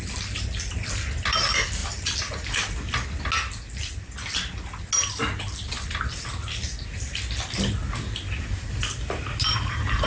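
Metal spoons clinking and scraping against ceramic rice bowls as two people eat, in many short irregular clicks over a steady low rumble.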